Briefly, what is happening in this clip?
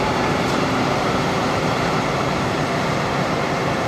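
Laverda 1740 AL combine harvester's engine and threshing machinery running steadily under load while harvesting alfalfa for seed, a constant even hum.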